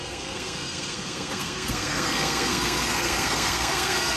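Steady whooshing roar of the many cooling fans on GPU cryptocurrency mining rigs running, growing louder about two seconds in as the door to the room opens, with a short click or two from the door.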